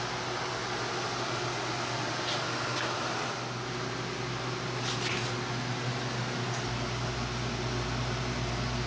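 Steady whir and low hum of ventilation or air-handling machinery, with a deeper hum strengthening about six and a half seconds in and a few faint clicks.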